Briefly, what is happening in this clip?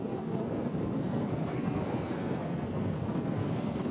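Twin turbine jet engines of a Skymaster A-10 radio-controlled model jet running at low power through touchdown, rollout and taxiing: a steady rush with a thin high whine that drifts slowly up and down in pitch.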